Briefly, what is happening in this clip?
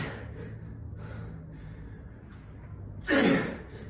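A person breathing hard during a heavy workout.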